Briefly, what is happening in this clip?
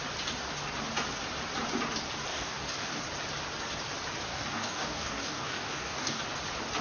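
Heavy rain falling steadily.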